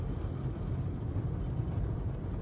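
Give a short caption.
High-pressure water jets of a touchless car wash spraying the car's windshield and body, heard from inside the cabin: a steady, loud rush with a deep rumble underneath.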